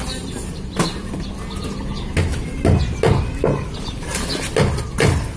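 Repeated sharp knocks, a few at first and then about two or three a second from about three seconds in, as fresh concrete is poured and worked into a wooden column formwork.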